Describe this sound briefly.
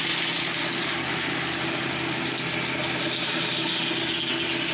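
John Deere 1025R compact tractor's three-cylinder diesel engine running steadily, driving a Nova offset flail mower through blackberry vines and brush. It is an even hum that holds the same pitch and level throughout.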